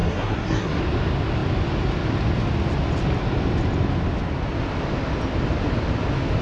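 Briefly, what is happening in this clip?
Steady low rumble of wind buffeting the microphone as an electric mountain bike rides along.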